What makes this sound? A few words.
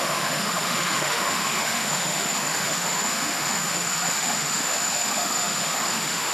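ambience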